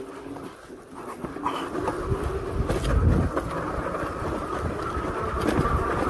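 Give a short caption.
Electric hub motors of a two-wheel-drive fat-tire e-bike whining under way.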